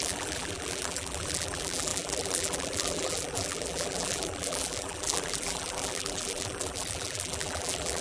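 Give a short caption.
Waterfall: a steady rush of falling, splashing water that swells and eases gently, with fine droplet patter on top.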